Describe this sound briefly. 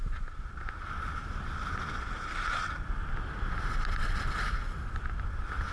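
Wind noise rushing over a skier's action camera in its case, mixed with skis sliding on snow during a downhill run.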